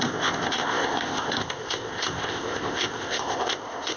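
Sharp, irregular clicks and light rattling, about two or three a second, as steel caning needles and stiff rattan cane strands are worked through the half-woven cane of a chair back.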